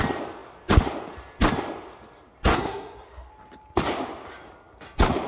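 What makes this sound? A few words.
pistol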